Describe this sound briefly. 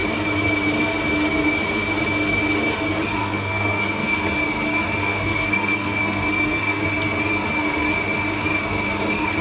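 Bosch Optimum stand mixer motor running steadily with a high whine while its hook kneads whole-wheat bread dough.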